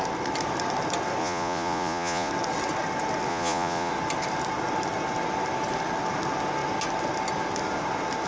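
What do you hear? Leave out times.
Meat sizzling on a slotted tabletop Korean barbecue grill plate, a steady hiss broken by many small crackling pops of spitting fat. A faint steady tone runs underneath.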